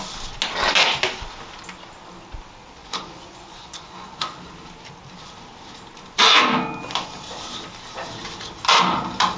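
Duct tape ripping off the roll in several pulls as it is wrapped around a flexible aluminium duct joint. The loudest and longest pull comes about two-thirds of the way through.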